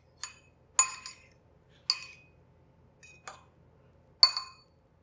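Metal fork clinking against the side of a bowl of beaten egg while turning a coated piece of goat cheese: about five separate sharp, ringing taps, roughly one a second.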